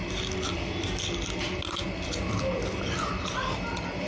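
A piece of baked clay pot crunched between the teeth, with a sharp crunch about two seconds in and smaller gritty crunches and chewing around it.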